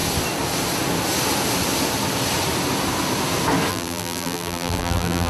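Loud, steady rushing and rumbling of storm wind and heavy seas heard aboard a ship, with a sharp knock about three and a half seconds in and heavier low pounding near the end.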